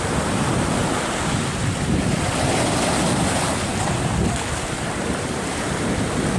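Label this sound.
ocean waves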